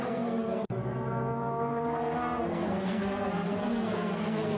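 JAF F4 formula race cars' engines running past at speed, the engine note falling and then climbing again. A very short break in the sound about half a second in.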